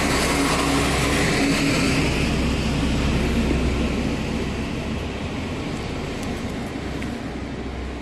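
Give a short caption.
Diesel locomotive.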